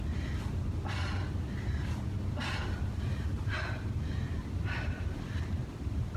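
A woman breathing hard from exertion: about six faint, heavy breaths at an even pace, one every second or so.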